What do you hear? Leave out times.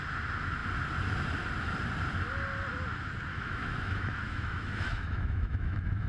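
Rushing wind buffeting the camera microphone during fast speed-flying flight.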